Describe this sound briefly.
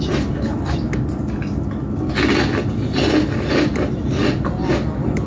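A person chewing crisp fried food close to the microphone.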